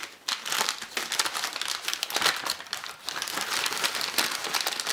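A purple Lush paper bag crinkling and rustling in the hands as a bubble bar is unwrapped from it, a dense run of small crackles throughout.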